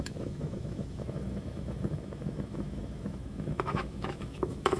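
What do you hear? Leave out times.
A metal spoon clinking and scraping against a glass bowl and an enameled cast-iron pot in scattered clusters as clam meat is added to simmering noodle soup, over a low steady bubbling.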